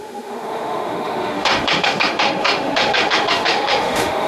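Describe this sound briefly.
Handheld radio transceiver making noise: a steady droning tone.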